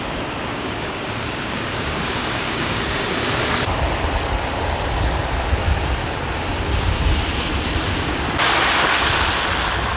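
Steady outdoor noise of a snowy street in falling snow: an even hiss over a low rumble. Its tone changes abruptly twice, about three and a half and eight seconds in.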